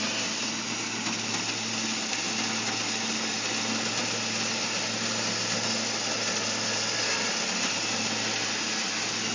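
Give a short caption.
Kubota DC-70G combine harvester's diesel engine running steadily at a constant working speed while it cuts rice.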